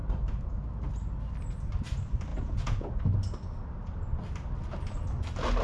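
Light clicking and knocking of plastic organizer cases and loose parts being handled, over a steady low rumble, with a longer rustling scrape about five and a half seconds in.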